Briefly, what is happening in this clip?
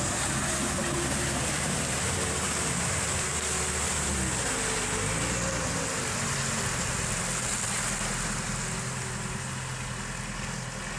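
Tractor engine running under load as it pushes through deep water, with a steady rush and wash of water that swells mid-way.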